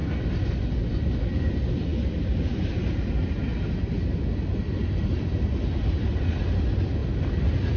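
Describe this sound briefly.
Freight train cars rolling past on the rails: a steady, loud rumble of wheels and car bodies going by, with no let-up.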